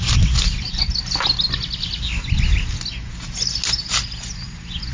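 Pig eating greens from a plastic bucket, chewing and snuffling with irregular low thumps and crisp clicks. Small birds chirp in the background.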